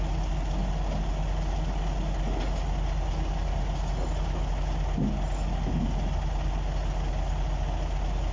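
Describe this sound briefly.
Heavy diesel engine idling steadily with a low, even drone.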